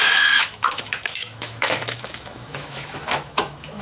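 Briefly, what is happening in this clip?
Hand socket ratchet clicking as a shock-absorber mounting bolt on a scooter is worked loose, with scattered metal tool clicks.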